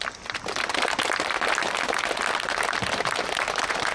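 Audience applauding, the clapping building up about half a second in and running on as a dense, even patter of many hands.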